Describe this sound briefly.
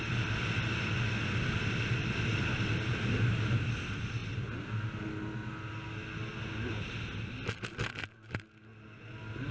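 Stand-up jet ski engine running at speed, with water spray and wind on the microphone.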